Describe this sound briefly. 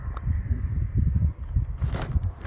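Footsteps crunching over loose, sharp, freshly cooled lava rock.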